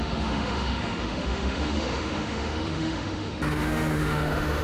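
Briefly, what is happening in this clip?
Hero Xtreme 160R motorcycle engines running and revving, their pitch rising and falling, with wind rumbling on a helmet-mounted camera.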